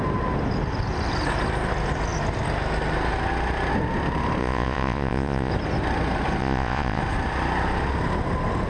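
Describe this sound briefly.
Go-kart running at speed around a track, its drive note rising and falling in pitch as it slows for corners and accelerates out of them, over a steady rumble of tyres and wind.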